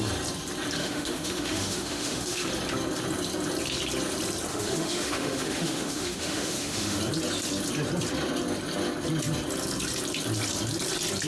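Garden hose running steadily, its water splashing onto a wet Shiba Inu's coat and the concrete floor as the dog is rinsed.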